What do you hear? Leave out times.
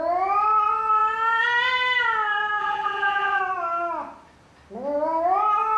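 Tabby domestic cat yowling at its own reflection in a mirror, which it takes for another cat.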